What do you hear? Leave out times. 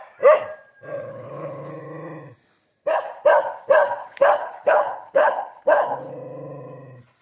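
Kintamani dog barking in quick runs of sharp barks, with longer drawn-out calls between the runs.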